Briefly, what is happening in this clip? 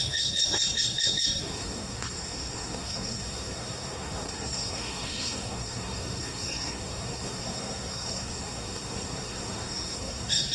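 Eurasian hobby calling.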